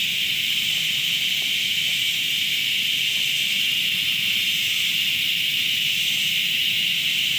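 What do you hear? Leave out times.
Cicadas calling in chorus: a steady, high-pitched buzz.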